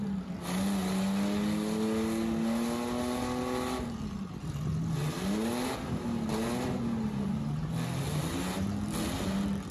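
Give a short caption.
Demolition derby car's engine revving hard over and over.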